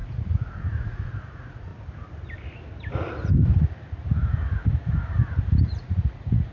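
Crows cawing several times, over a low rumble on the microphone, with a loud handling bump about three seconds in.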